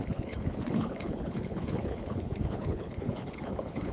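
Dog sled running over packed snow behind a four-dog team: a steady rumbling scrape from the sled moving along the trail, broken by many quick, irregular knocks.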